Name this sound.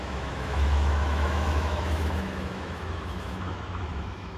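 traffic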